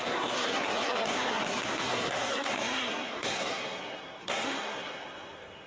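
Movie guns firing blanks in a rapid, uneven string of shots over a dense rush of noise. The shots space out, with a last sharp one about four seconds in, and the noise then fades away.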